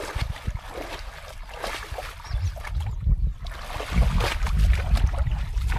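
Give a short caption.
Shallow water splashing and sloshing as a person wades through it with legs and feet, with water streaming off a wet cast net just lifted out.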